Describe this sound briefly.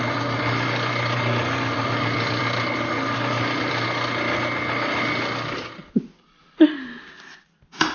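Benchtop drill press running steadily with its bit in a rubber mudflap.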